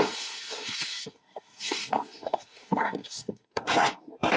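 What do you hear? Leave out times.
Hands tearing open and handling a small cardboard trading-card box and its packaging: tearing, scraping and crinkling noises in irregular bursts with short pauses between them.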